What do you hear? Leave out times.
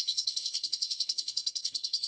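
Lovebird 'ngekek'.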